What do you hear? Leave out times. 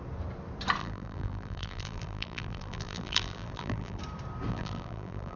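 Steel fuel injection lines of a 12-valve Cummins clicking and scraping as they are worked loose and lifted off the P-pump.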